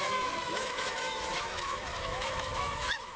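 Several electric racing model boats running at speed, a steady high motor-and-propeller whine with lower tones wavering in pitch as the boats turn. The level drops suddenly about two and a half seconds in.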